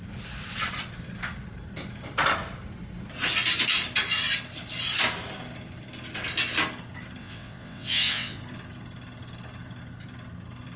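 A metal light stand being handled and adjusted: several short scrapes, rubs and knocks spread over a few seconds, with the busiest stretch around the middle.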